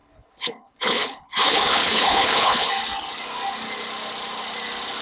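Cordless impact wrench running a lug nut down over a stack of washers, drawing a new wheel stud through the hub until it seats. Two short bursts, then a long continuous run from about a second in that eases slightly in level about two and a half seconds in.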